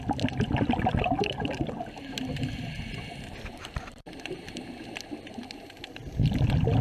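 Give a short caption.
Scuba diver breathing through a regulator underwater.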